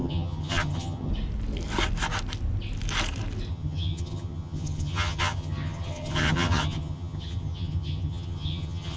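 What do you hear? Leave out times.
Chef's knife cutting on a wooden cutting board.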